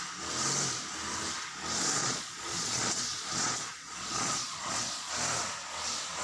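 A soft broom swept over concrete in quick, regular strokes, each a short hiss, about two a second, over a low hum.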